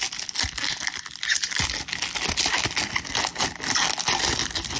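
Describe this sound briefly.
A football trading-card pack wrapper being torn open and crinkled by hand.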